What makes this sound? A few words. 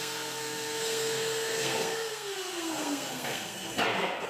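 electric drill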